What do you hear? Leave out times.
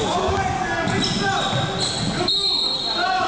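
Basketball bouncing on a hardwood gym floor, with players' voices calling out, echoing around a large hall.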